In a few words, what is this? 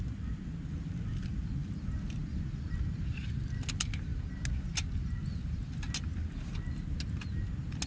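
tape measure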